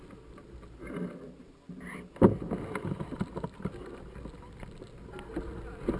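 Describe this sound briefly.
Mountain bike on a rough dirt trail.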